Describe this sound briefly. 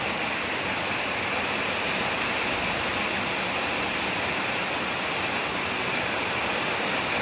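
Steady background hiss.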